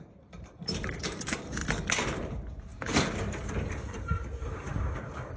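A key working in the lock of a metal garage door, then the door rattling and clattering loudly for several seconds as it is opened.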